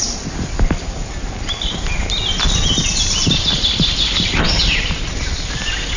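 Footsteps on a forest footpath, a low thud about every second, while a bird sings a run of short high notes through the middle.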